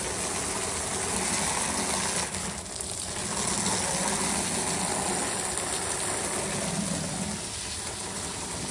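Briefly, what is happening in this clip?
A stream of water from a garden hose spraying onto a pleated pool filter cartridge and the concrete around it, a steady splashing rush that swells and eases as the stream moves.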